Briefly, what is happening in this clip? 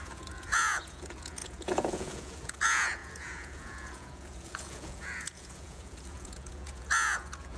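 Crow cawing repeatedly.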